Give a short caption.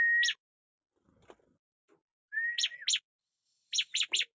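Bar-winged prinia (ciblek) calling.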